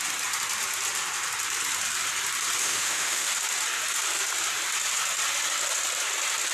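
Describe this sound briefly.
N-gauge model trains running on the layout: the small motors and metal wheels on the rails make a steady high hiss and rattle.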